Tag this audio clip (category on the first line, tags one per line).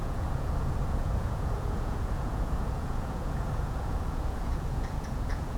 Soundscapes > Nature
data-to-sound
raspberry-pi
phenological-recording
natural-soundscape
Dendrophone
sound-installation
soundscape
modified-soundscape
nature
field-recording
weather-data
artistic-intervention
alice-holt-forest